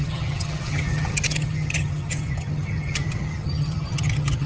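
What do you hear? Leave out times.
A macaque crunching a block of dry instant noodles: a run of short sharp crackling snaps as it bites and chews, over a steady low hum.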